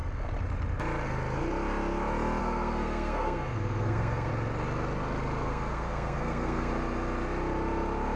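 Motorcycle engine running under way over a rough track, its pitch falling and rising with the throttle: a dip about two and a half to three and a half seconds in, and another near the end.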